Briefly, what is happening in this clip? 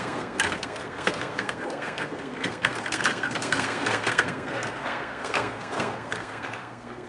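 Clatter of a Stiga Play Off table hockey game in play: metal control rods sliding and twisting, and plastic players and puck clacking against each other and the boards, in a quick run of irregular clicks and knocks.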